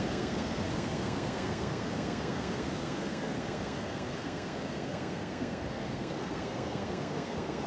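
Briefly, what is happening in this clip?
Ocean surf.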